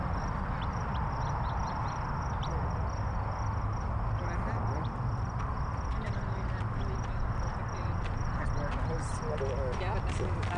Red Rock Canyon Trail, Colorado Springs, CO, USA - RedRocksOpenSpaceNearMainEntrance13May2018
Soundscape includes cars, insects, birds chirping, and people walking/ talking.